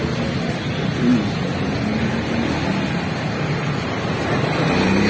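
Road traffic noise: a steady hum of passing vehicles, with an engine growing louder near the end as a vehicle comes closer.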